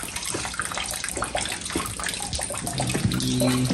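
Water trickling and splashing steadily, a faint running sound full of small drips. About three seconds in, a low steady hum sounds for about a second over it.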